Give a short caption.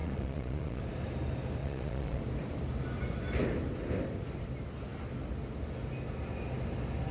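Steady low diesel rumble of ship engines.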